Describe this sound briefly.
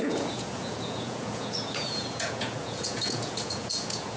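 Two miniature pinschers play-fighting, mostly quiet.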